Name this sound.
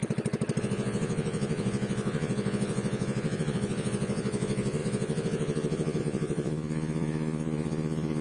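boat engine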